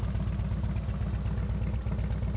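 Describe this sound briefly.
Harley-Davidson Electra Glide Ultra Classic's air-cooled V-twin engine idling steadily, with a rapid, even beat of firing pulses.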